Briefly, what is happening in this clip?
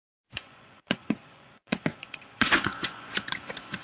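Irregular clicking of typing on a computer keyboard, picked up through an online meeting microphone.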